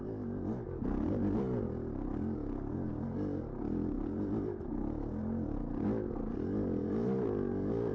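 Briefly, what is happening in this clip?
1986 Maico 500 two-stroke single-cylinder dirt bike engine revving up and down under throttle over and over as it is ridden along rough trail, with clatter and knocks from the bike working over the ground.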